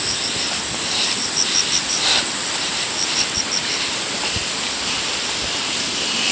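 Insects chirping in the forest: a rapid, even series of short high chirps that stops about four seconds in, over a steady background hiss.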